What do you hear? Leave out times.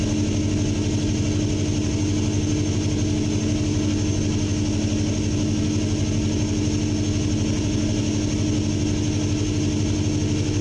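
A boat's engine runs at a steady cruising pace, a constant low drone with water and wind noise.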